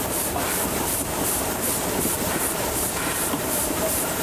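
Baldwin steam locomotive running at speed, its exhaust chuffing in a steady rhythm of about two to three beats a second over the rumble of wheels on the track.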